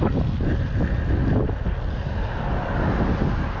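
Steady low rushing of wind buffeting a bike-mounted action camera's microphone as a road bike is ridden at speed.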